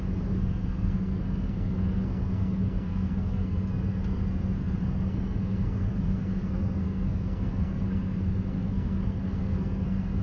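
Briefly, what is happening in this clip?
Steady cabin drone inside an Embraer ERJ-145 parked at the gate before engine start, with the air-conditioning running: an even low rumble under a constant hum.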